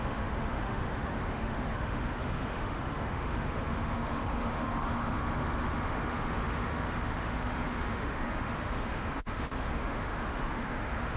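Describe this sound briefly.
Steady road and traffic noise of a car driving through city streets.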